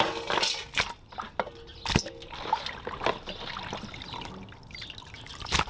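Raw camel meat pieces being lifted out of water and dropped into a stainless steel colander, with water trickling and dripping off them, and two sharp knocks, about two seconds in and near the end.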